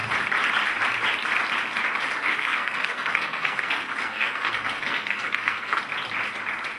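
A roomful of seated students applauding, many hands clapping together in an even patter that eases off slightly near the end.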